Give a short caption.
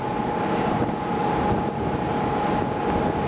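Strong wind buffeting a camcorder microphone on the open deck of a boat under way, over a low rumble of the boat, with a thin steady whine underneath.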